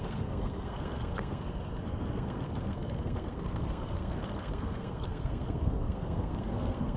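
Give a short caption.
Mountain bike running fast down a dry dirt singletrack: continuous tyre rumble over the dirt with wind buffeting the microphone, and the bike's frame and drivetrain rattling and clicking over bumps.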